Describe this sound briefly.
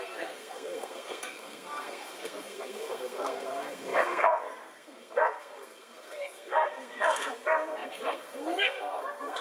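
A dog barking in short, separate barks, about eight spread irregularly through the run, mixed with a handler's short called commands.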